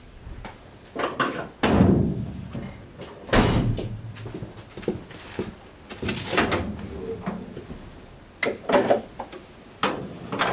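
About five separate clunks and knocks as the steel bonnet of an Opel Kadett D is unlatched and lifted open.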